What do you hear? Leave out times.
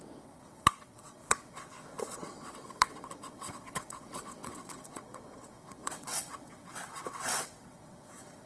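Pliers squeezing a spring-band hose clamp on a rubber coolant hose: a few sharp metal clicks.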